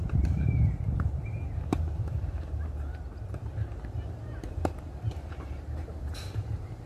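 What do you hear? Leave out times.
Tennis rally on a hard court.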